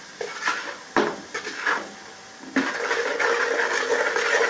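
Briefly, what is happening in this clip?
Spatula stirring and scraping ginger-garlic paste and ground spices frying in oil in a nonstick pot, in irregular strokes with a few knocks against the pan.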